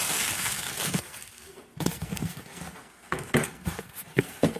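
Plastic bubble wrap crinkling as it is pulled off a small cardboard box, followed by a scatter of sharp crackles and knocks as the wrap and box are handled.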